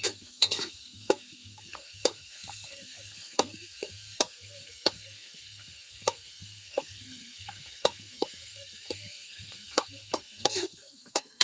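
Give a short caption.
A metal spatula stirs and scrapes a tomato masala frying in an aluminium kadhai. It knocks sharply against the pan again and again over a steady sizzle.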